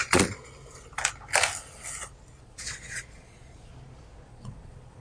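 Plastic cling film being peeled off a glass bowl, giving five short crinkling rustles over the first three seconds or so.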